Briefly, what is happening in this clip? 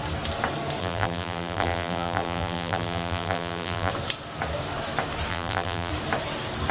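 A fish pakora of kachki fish in batter frying in deep hot oil: a hiss that starts suddenly as it goes into the oil, with scattered crackling pops throughout.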